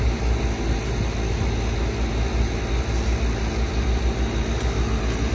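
A steady low rumble with an even hiss over it.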